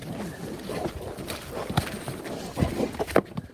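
Two yak bulls fighting head to head: several sharp knocks, loudest near the end, as horns and heads strike together.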